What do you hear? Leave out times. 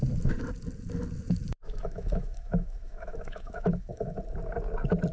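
Underwater sound picked up through a diving camera's housing: a steady low rush and gurgle of moving water, with scattered sharp clicks.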